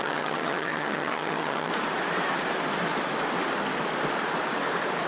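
Steady rush of a fast-flowing river current.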